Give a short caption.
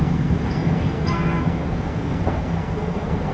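Metro train running between stations, heard from inside the passenger car.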